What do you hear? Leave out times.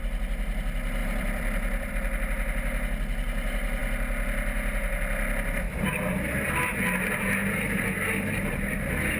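Off-road buggy's engine running steadily under load while the buggy crawls over dirt, heard close up from inside the open cab.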